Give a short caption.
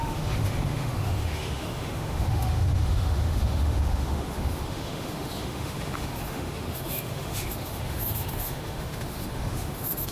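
Kittens eating, with scattered small clicks over a low rumble and a few faint high chirps.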